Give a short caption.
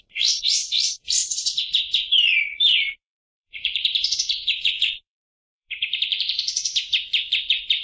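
Olive-winged bulbul (kapas tembak) singing.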